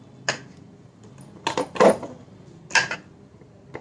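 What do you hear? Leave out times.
Round glass spice jars with steel lids clinking and knocking as they are moved by hand and set down on a hard floor: about ten short, sharp clinks at an uneven pace.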